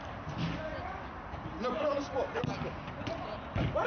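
A football kicked on an artificial-turf pitch: one sharp thump about two and a half seconds in, then a second, deeper thud just before the end.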